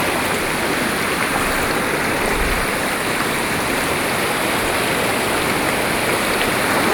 Walking in the stream, Hot weather
Hualien County, Taiwan, 28 August 2014